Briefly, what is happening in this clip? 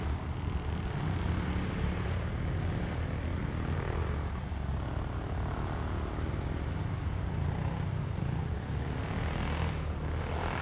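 Several grasstrack racing motorcycles running on a dirt circuit, a steady loud drone of engines.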